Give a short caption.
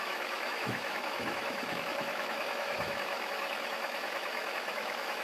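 Mattel Wacky Washer toy washing machine running: its small electric motor whirs steadily as the drum spins the toy clothes, with a faint steady hum and occasional soft knocks.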